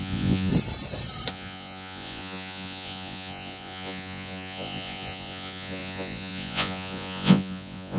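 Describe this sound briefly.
GWR Small Prairie 2-6-2 tank steam locomotive moving slowly past with steam hissing from around its cylinders.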